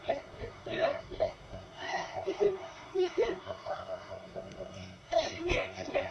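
A young woman laughing uncontrollably in quick, rhythmic bursts, easing off briefly about two thirds of the way through and then breaking into laughter again. A short sharp click near the end.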